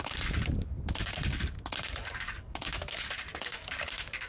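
A rapid, uneven string of pre-charged pneumatic air rifle shots from several shooters, with steel knock-down plates pinging and clanging as they are hit and fall.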